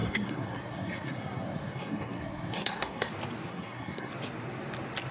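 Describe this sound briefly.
Eggs being cracked into a glass bowl: a few sharp taps and shell cracks spread through, over a steady background hiss.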